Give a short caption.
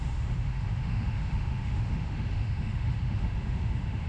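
Steady low rumble of a vehicle's running and road noise, unchanging in level.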